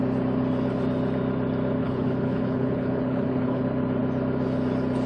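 Chevrolet Captiva's 2.2-litre diesel engine idling steadily and evenly, heard from inside the cabin with the heater fan blowing, shortly after a cold start at −17 °C.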